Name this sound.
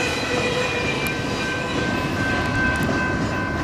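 freight train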